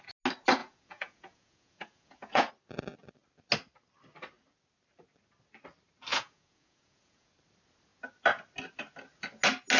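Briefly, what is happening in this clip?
Hard plastic parts of a Meiho VS-7055N tackle box clicking and knocking as a side rail and a rod holder are handled and pressed into place. The short clicks come in scattered clusters.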